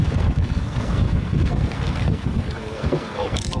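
Wind buffeting the microphone, an uneven gusty low rumble, with faint voices in the second half.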